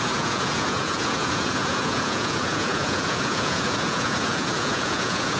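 Swollen brown floodwater rushing in a torrent, a steady, even rush of water with no break.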